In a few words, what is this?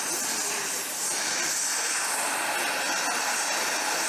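welder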